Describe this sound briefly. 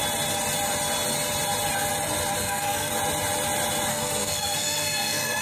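Woodfast HB350A band sawmill sawing through a log, its blade running steadily with a constant whine as the saw head feeds along the cut.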